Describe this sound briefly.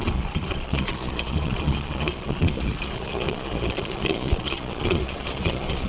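Dog sulky rolling fast over a dirt trail: a steady low rumble of the wheels on the ground, with many small clicks and rattles from the rig.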